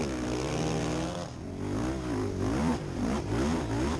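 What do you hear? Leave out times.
Quad (ATV) engine revving up and dropping back over and over as it is ridden around a dirt motocross track.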